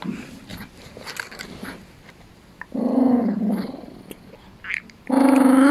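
Chihuahua growling over a candy it is holding as a hand reaches toward it: a short low growl about three seconds in, then a longer, louder one near the end. Small clicks of the dog mouthing the candy come before.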